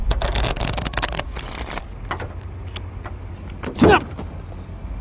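Hands rubbing and tapping on a pickup's bonnet, with scattered clicks, and a short, loud squeak falling sharply in pitch about four seconds in.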